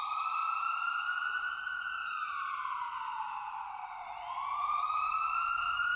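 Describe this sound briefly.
Police siren wailing.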